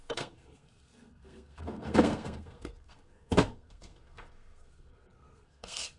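Cardboard card boxes being handled, slid and set down on a table: a few dull thunks and knocks, the sharpest about three and a half seconds in, with a short scrape before it.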